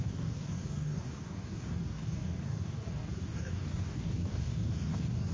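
Steady wind noise buffeting the microphone, a low rumble under an even hiss, with a faint click about four and a half seconds in.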